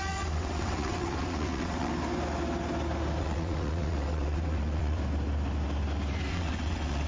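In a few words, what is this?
bus horn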